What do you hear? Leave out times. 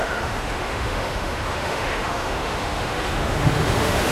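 Sea surf and wind.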